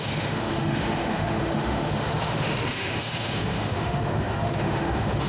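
Sprinkler hose manufacturing machine running: a loud, steady metallic clatter and rumble, with a high hiss that swells and fades every second or so.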